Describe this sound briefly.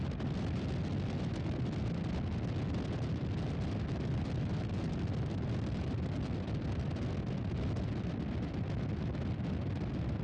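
Steady road and wind noise of a moving car, heard from inside, with wind buffeting the microphone.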